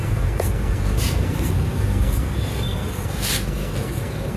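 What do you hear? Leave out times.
Large steel tailor's shears cutting through woollen suiting cloth: a few brief crisp snips of the blades and a couple of sharp metallic clicks, over a steady low rumble.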